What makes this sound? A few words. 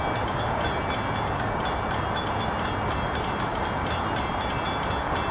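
crossing bell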